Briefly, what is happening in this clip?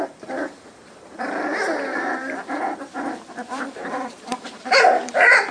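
Litter of three-week-old Cane Corso puppies whining and yelping in bursts.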